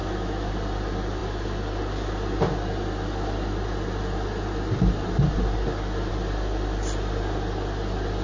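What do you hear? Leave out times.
Front-loading washer dryer running with a steady low hum, the noise of turning its drum, while the drum itself stays still: the machine is operating but the drum does not rotate.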